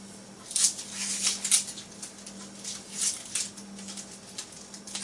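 Papery onion skin crackling and rustling in short, uneven bursts as it is peeled off a halved onion by hand, over a low steady hum.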